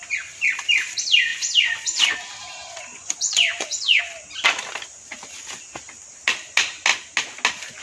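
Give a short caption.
Sharp knocks and clicks of bamboo sticks being handled and chopped while a frame is built, irregular throughout.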